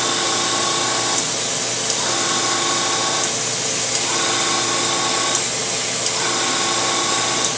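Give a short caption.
Airbrush spraying paint on compressed air.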